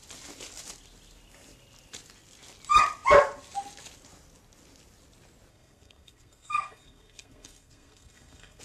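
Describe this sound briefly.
A dog barking in short single barks.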